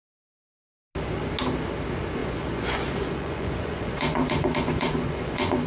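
Dead silence for about a second and a half, then the push buttons on an Elecraft KPA1500 amplifier's front panel clicking as they are pressed to step through its menu. One click, a quick run of about five a couple of seconds later, then one more.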